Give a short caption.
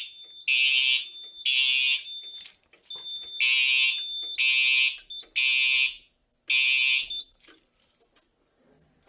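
Fire alarm horns sounding in a temporal-three evacuation pattern.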